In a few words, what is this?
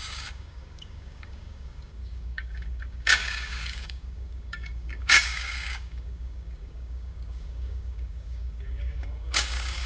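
impact wrench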